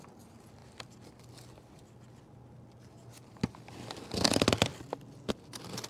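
Aluminium foil and a paper bag crinkling as a wrapped taco is handled, with faint scattered crackles at first and a dense, loud burst of crinkling about four seconds in, followed by lighter crackling.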